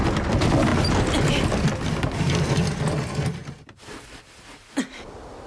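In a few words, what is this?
sound effects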